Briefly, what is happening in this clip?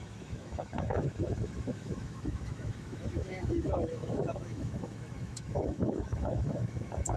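Steady rumble of a van's engine and tyres at highway speed, heard from inside the cabin.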